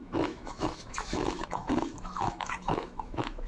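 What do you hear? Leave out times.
A person biting and crunching through pieces of ice, chewing between bites.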